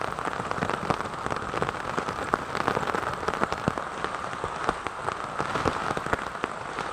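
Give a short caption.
Heavy rain falling steadily on foliage, with many sharp drop taps.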